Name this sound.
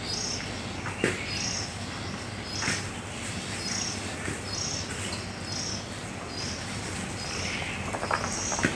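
insect and birds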